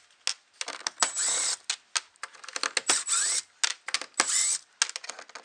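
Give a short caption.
Cordless drill-driver running in repeated short bursts with brief pauses, backing screws out of a kayak's plastic rear rail.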